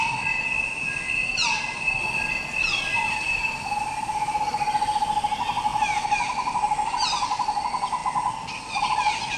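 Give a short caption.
Several birds singing and calling: many quick falling chirps.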